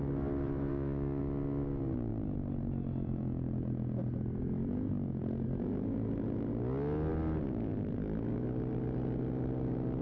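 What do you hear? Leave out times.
Honda PCX160 scooter's single-cylinder engine running under way, its pitch falling and climbing several times as the throttle is eased and opened, over wind and road noise.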